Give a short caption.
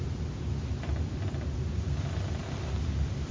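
Steady low room hum, with a few faint ticks and rustles of hands moving over a shirt.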